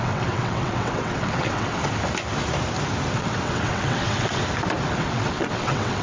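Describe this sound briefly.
Plastic push-in plugs and bolts being refitted to a plastic engine-bay cover: scattered sharp clicks and snaps.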